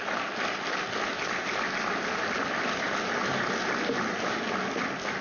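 Audience applauding: many people clapping at once, a dense and steady patter of claps.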